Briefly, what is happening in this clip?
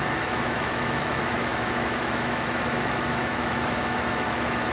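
Several electric fans running on an inverter's output, a steady rush of air with a faint hum.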